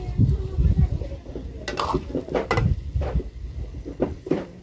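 Steel ladle knocking and scraping against a steel kadai while fish pieces are stirred, with a handful of separate clinks, most from about two seconds in.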